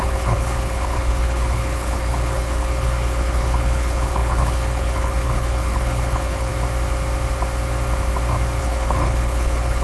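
Steady low electrical hum with several faint steady tones and a light hiss, the background noise of the recording microphone, with a few faint ticks scattered through it.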